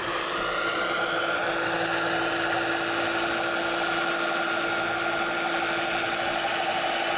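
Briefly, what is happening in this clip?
Large radio-controlled scale model Mil Mi-8 helicopter in flight.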